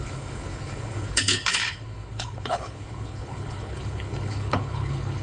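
Metal cooking utensils clinking and knocking against the wok and dishes, with a quick cluster of clatters about a second in and a few single taps later. Under them, hot frying oil in the wok sizzles faintly over a steady low hum.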